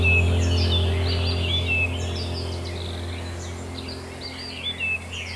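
Many small birds chirping and twittering over a steady low hum, the whole soundscape fading out gradually.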